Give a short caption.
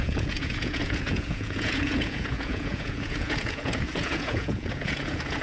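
Mountain bike riding fast down a dry dirt singletrack: tyres rumbling and crunching over dirt and rocks, with the bike rattling and knocking over the bumps.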